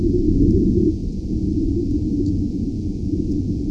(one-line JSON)
{"title": "Cardon Central, Región de Magallanes y de la Antártica Chilena, Chile - storm log - Corre Tabas hilltop", "date": "2019-03-11 14:02:00", "description": "Corre Tabas hilltop, wind SW 35 km/h\nOne hour hike south from the end of the road-construction. Since August 2011 the Chilean Army is building a road south from the Azopardo River to Yendegaia Bay, which will provide the first road access to the Chilean section of the Beagle Channel.", "latitude": "-54.62", "longitude": "-68.73", "altitude": "751", "timezone": "America/Punta_Arenas"}